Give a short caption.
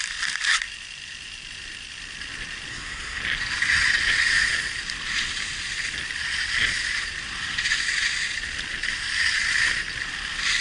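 Skis hissing and scraping over snow through a run of turns, swelling with each turn.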